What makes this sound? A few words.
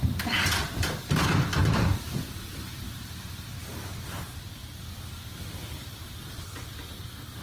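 thump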